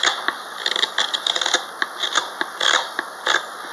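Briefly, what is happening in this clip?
Hook knife by Peter Von Trott slicing unseasoned wood out of a carved spoon's bowl.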